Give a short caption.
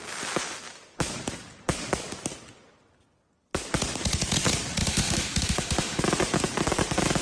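Dense, rapid barrage of shots and bursts from several consumer firework cakes firing at once.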